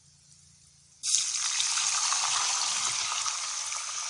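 Milk pouring in a steady stream from a jug into a kadai of ghee-roasted vermicelli and nuts, starting about a second in.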